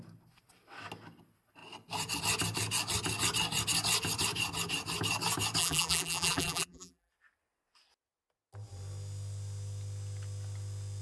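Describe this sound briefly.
Flat sharpening stone on a guided sharpening jig rubbing back and forth along the steel edge of an old mortising axe in quick strokes, with two long runs of strokes and sparser ones between them.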